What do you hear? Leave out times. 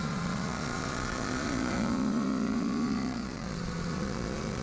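2021 Kawasaki Z650's parallel-twin engine under way.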